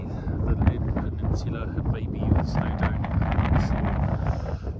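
Strong wind buffeting the phone's microphone, a loud low rumble that surges and dips with the gusts.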